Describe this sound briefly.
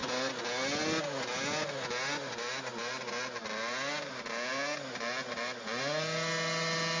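Dirt bike engine revving hard in a stationary burnout, the rear tyre spinning inside a steel culvert pipe.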